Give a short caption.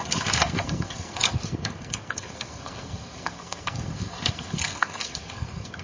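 Ice chunks and a metal ladle knocking and clinking against a large aluminium pot of milk, with a hand rummaging through a tray of ice and water.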